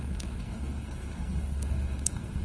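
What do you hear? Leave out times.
Plastic wedges of a Rubik's Snake puzzle clicking as they are twisted into new positions: about five short, sharp clicks at uneven intervals, the first few close together, with quiet between.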